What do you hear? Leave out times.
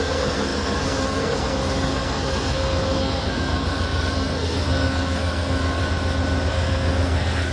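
Amtrak Empire Builder's diesel locomotives running steadily as the train starts to pull out.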